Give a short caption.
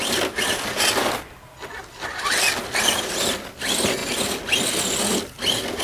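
Electric motor and geared drivetrain of a 1:10 scale Carisma SCA-1E RC trail truck whining as it drives over snow.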